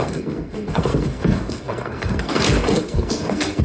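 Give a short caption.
A cardboard box being opened by hand: irregular scraping, rustling and tapping of fingers working at the box edges and flaps, with a few sharper knocks.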